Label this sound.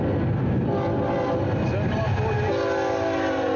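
train horn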